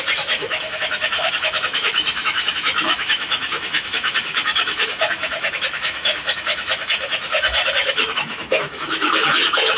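Manual toothbrush scrubbing teeth in quick, rhythmic back-and-forth strokes, several a second. The strokes are faint and grow louder near the end.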